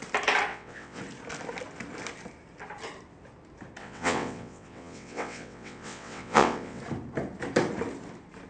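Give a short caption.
A knife scraping and slitting the packing tape on a cardboard box, in irregular scrapes, crackles and rustles of cardboard.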